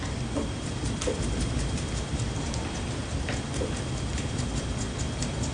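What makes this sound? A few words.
hex driver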